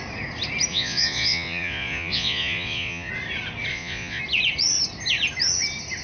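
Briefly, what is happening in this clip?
Several songbirds singing at once in a dense chorus of chirps and whistled notes over a faint steady hiss.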